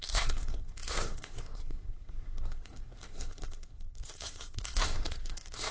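Foil Panini football card pack wrappers being torn open and crinkled by hand, in several short bursts with a longer one near the end.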